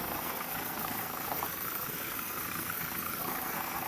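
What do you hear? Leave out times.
Steady aircraft engine noise with a low hum.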